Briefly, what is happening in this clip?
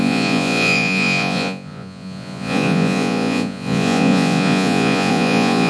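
Hook tool cutting inside a wooden vessel spinning on a wood lathe.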